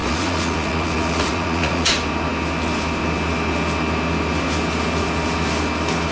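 Gift wrapping paper rustling in a few faint short crinkles as a present is unwrapped, with one sharp crackle about two seconds in, over a steady room hum.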